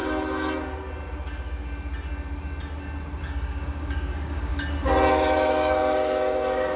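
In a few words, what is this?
train horn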